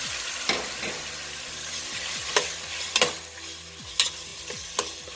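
Raw chicken pieces hitting hot oil and fried onions in an aluminium pot: a burst of sizzling that fades over a couple of seconds, then a low sizzle as a metal spoon stirs them, clinking against the side of the pot about once a second.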